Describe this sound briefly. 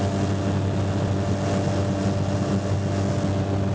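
Ski plane's propeller engine running steadily: a loud, constant low drone with a few steady tones above it and no change in pitch.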